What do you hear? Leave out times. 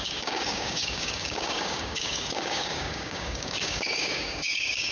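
Tennis balls struck by rackets and bouncing on a hard court during rallies, a string of sharp knocks, with short high squeaks of shoes on the court.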